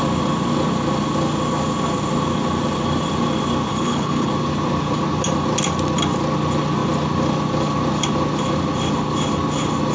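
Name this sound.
brake lathe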